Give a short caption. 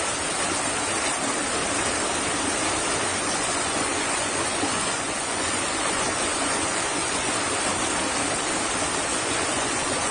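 Small stream rushing over rocks in a riffle: a steady, even rush of water.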